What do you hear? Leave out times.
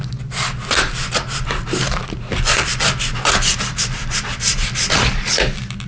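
Shipping package being opened by hand: irregular rubbing and scraping of cardboard and packaging, with sharp clicks and snaps now and then.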